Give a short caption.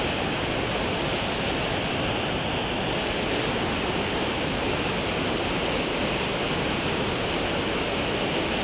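Steady rush of whitewater cascading down a rocky canyon below, an even roar of falling water with no breaks.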